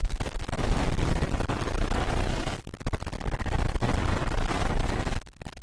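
Many heavily effected video soundtracks playing at once and piling up into one loud, distorted wall of noise at full level, with no clear voice or tune. The noise thins briefly about three seconds in and again near the end.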